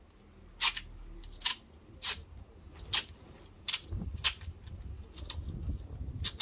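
Duct tape ripped off the roll in about ten short, sharp pulls as it is wound tightly round a chrome sink waste fitting.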